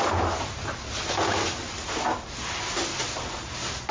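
Rustling of plastic wrapping and scraping on cardboard as a long LED shop light fixture is handled and slid out of its box. It comes in several short separate bursts, the loudest at the start.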